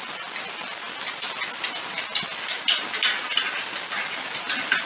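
Stylus tip tapping and sliding on a tablet screen while handwriting, giving faint, sharp, irregular ticks that bunch together from about a second in to three and a half seconds, with a couple more near the end.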